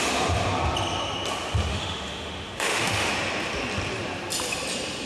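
Badminton rally in an echoing hall: sharp cracks of rackets hitting the shuttlecock right at the start and again about three seconds in, with players' feet thudding on the court between the shots.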